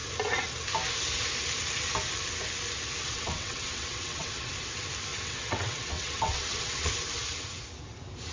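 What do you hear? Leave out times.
Onion and bell pepper sizzling as they fry in a pot, stirred now and then.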